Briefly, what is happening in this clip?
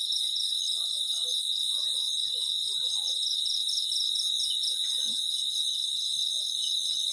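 Night chorus of crickets and other insects: several high-pitched trills at once, steady and finely pulsing.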